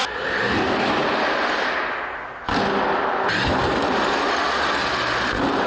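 Radio-controlled monster truck driving on a concrete floor, its motor and tyres making a steady, noisy run broken by thuds as it lands and tumbles. Voices can be heard briefly at the start.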